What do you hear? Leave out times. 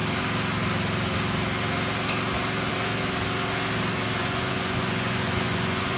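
Steady machine hum with several held low tones and an even hiss, unchanging throughout.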